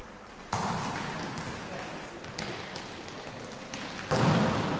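Echoing sports-hall game noise during a basketball match: voices and shouts, with a few sharp thuds of the ball. The noise gets louder about four seconds in, and a referee's whistle starts right at the very end.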